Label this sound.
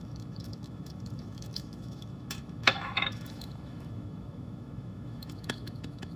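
ceramic bowl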